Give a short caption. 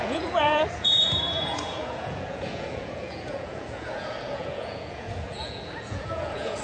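Basketball bouncing and thudding on a gym's hardwood floor during play, with spectators' voices and shouts throughout, echoing in a large hall.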